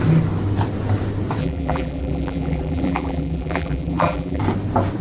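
Spoon stirring a wet spice marinade in a bowl: faint scraping with light clinks against the bowl and one sharper click about three and a half seconds in.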